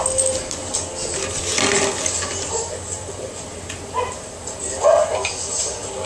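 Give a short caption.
Dog whimpering.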